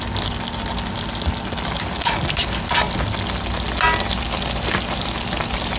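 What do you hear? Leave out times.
Turnip greens cooking in broth in a wok, a faint steady sizzle.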